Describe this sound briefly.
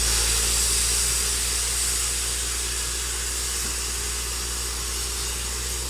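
Engine of a truck-mounted borewell drilling rig running steadily.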